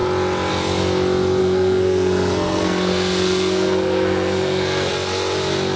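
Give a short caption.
Holden VS Commodore V8 held at high revs through a burnout, the engine note wavering up and down as the spinning rear tyres screech.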